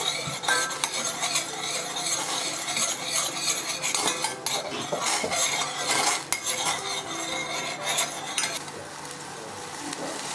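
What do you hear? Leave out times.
Metal spoon stirring and scraping around a stainless steel pot of cola boiled down to a thick, bubbling syrup, with many small clinks over the sizzle.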